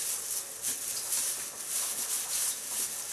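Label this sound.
plastic bag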